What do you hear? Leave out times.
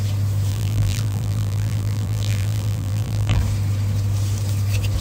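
Hands moving and brushing close to the microphone: faint scattered ticks and rustles.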